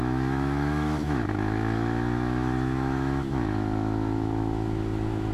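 Hawk 250's single-cylinder engine running through an aftermarket exhaust while accelerating. The pitch climbs and drops suddenly with an upshift about a second in, climbs again and drops with a second upshift about three and a half seconds in, then holds steady at cruising speed.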